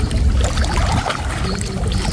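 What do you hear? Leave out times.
Water sloshing and splashing as a person wades waist-deep through floodwater, dragging a woven net fish trap and a bamboo fish basket.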